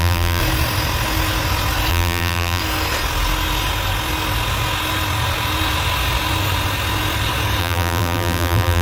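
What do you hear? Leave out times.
A machine running steadily: a hiss over a low hum.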